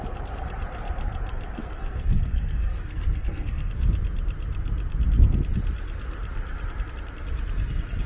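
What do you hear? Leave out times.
Street ambience on a walk.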